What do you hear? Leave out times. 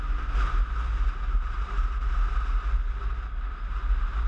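Heavy wind rumble on the action-camera microphone while riding a Piaggio X9 maxi-scooter, with the scooter's engine note underneath.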